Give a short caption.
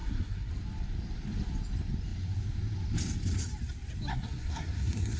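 Spinning roller coaster car being hauled up a chain lift hill: a steady, rapid clicking rattle from the lift chain and track, over a low mechanical rumble.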